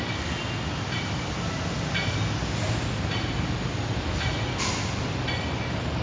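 Seated cable row machine being worked: the cable and pulleys give a short squeak about once a second, once with each pull, over a steady low rumbling noise. A sharp click sounds about five seconds in.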